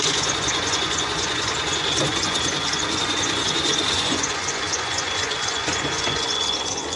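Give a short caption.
Metal lathe running with a parting tool slowly cutting through bar stock.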